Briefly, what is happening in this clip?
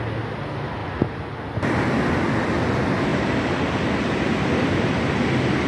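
Steady outdoor rumble of distant road traffic.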